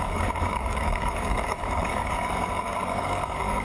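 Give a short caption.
A racing kart's engine running continuously at race speed, loud and close, heard from a camera mounted on the kart itself.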